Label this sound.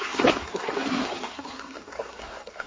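wading footsteps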